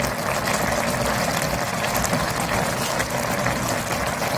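Chicken and rice in tomato sauce simmering in a pan: a steady soft bubbling with many small pops as the rice soaks up the last of the cooking water.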